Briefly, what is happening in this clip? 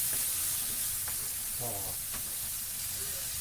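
Sliced onions and mushrooms sizzling in a hot iron wok as a wooden spatula stirs and scrapes them, the sizzle swelling and easing as they are tossed.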